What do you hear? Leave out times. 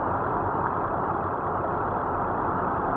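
Steady engine and road noise of a car heard from inside its cabin while driving.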